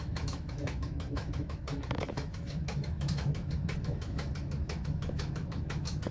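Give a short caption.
Cab noise of an ER22 electric train under way: a steady low rumble from the running gear with constant fast rattling and clicking.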